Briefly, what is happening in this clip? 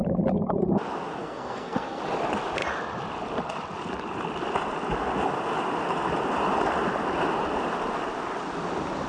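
Whitewater rushing steadily around a kayak.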